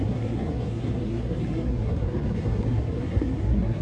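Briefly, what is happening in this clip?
Vintage Vespa scooter's two-stroke single-cylinder engine running steadily under way, with wind buffeting the microphone. A few brief surges stand out in the later part.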